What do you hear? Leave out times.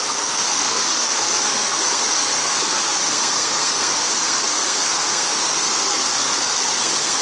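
Steady outdoor background noise.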